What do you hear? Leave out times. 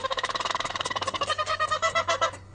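An aracari calling.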